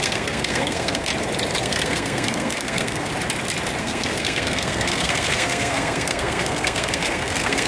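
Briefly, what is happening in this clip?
Hail pelting down on pavement and parked cars.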